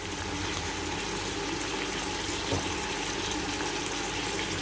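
Steady even hiss of kitchen background noise over a faint low hum, with one soft tap about two and a half seconds in.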